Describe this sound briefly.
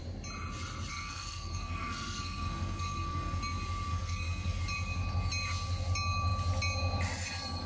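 EMD SD40 diesel locomotive passing close by: a heavy diesel rumble that builds to its loudest just before the locomotive goes past.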